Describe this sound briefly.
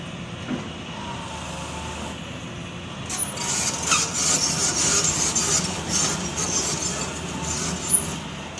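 Hitachi hydraulic crawler excavator's diesel engine running as the machine tracks over a gravel pile.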